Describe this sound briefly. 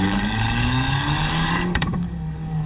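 Abarth 595's turbocharged four-cylinder with an Akrapovic exhaust accelerating.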